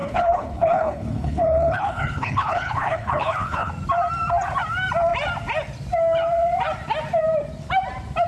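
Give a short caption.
A hunting pack of beagles and village dogs baying and yelping in a continuous, overlapping chorus.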